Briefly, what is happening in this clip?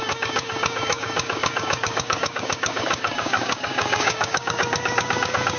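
Quick G1000 Boxer hand tractor's single-cylinder diesel engine running steadily under load while ploughing wet paddy mud.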